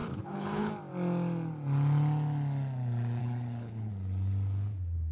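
Maruti Gypsy off-road 4x4's engine revved hard under load, rising and falling in short bursts for about two seconds, then running at high revs that slowly sag as it pulls up a steep dirt climb.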